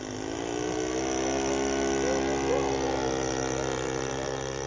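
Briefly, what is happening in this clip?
Radio-controlled model airplane engines running in flight, the note rising and falling in pitch and loudness as the model climbs away and passes.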